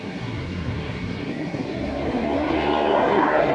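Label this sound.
engine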